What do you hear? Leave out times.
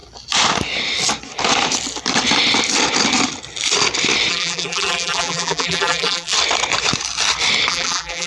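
Plastic blister pack and cardboard backing of a small toy engine being handled and pulled open.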